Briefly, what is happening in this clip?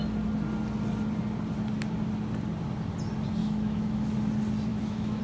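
Convenience-store counter ambience: a steady low hum from store equipment, with a few light clicks and paper rustles as a parcel slip and banknote are handled.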